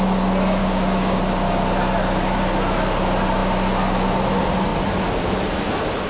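Steady, loud machinery hum with a low tone, over the rushing and churning of water in a treatment plant's open filter beds. It eases off slightly near the end.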